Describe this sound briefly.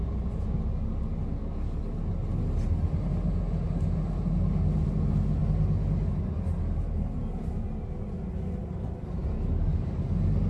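Scania N230UD double-decker bus heard from the upper deck, its five-cylinder diesel engine and road noise as it pulls away from a stop and drives along, the engine note rising and falling with the gear changes and speed.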